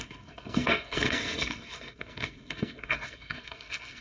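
Paper and plastic being handled: a tracker card and the pages and clear plastic envelopes of a small ring binder turned and shuffled. A sharp click comes about half a second in, followed by rustling and light scattered taps.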